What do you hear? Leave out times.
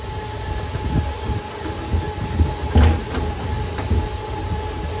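Boardwalk tram car rolling along: a steady low rumble with irregular knocks and bumps and a steady whine.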